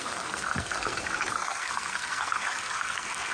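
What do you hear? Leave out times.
Small woodland stream trickling and burbling over stones and leaf litter.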